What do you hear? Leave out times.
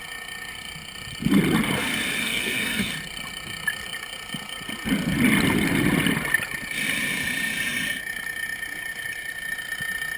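Scuba regulator exhaust bubbles.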